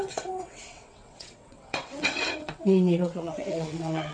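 A metal ladle clinking and scraping against a stainless steel bowl and plate as cooked pork pieces are served, several sharp clinks with brief ringing from the metal.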